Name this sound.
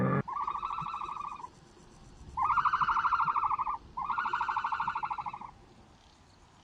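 animal call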